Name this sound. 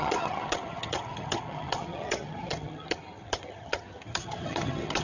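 hand clapping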